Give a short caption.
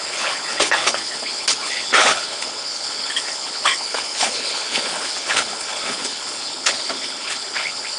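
Insects chirring steadily in a high, constant drone, with a few sharp clicks and knocks scattered through.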